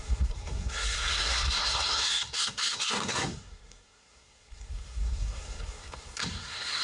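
Cordless driver running two screws into a wooden 2x4 rail and post. The motor whines up in pitch as each screw drives in and stops as it seats. The first screw goes in about half a second in, the second about five seconds in, with a short pause between.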